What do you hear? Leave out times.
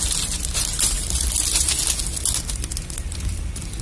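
Dry brush burning close up, crackling and hissing with many small pops.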